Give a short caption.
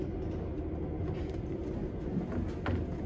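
Steady low rumble of background room noise.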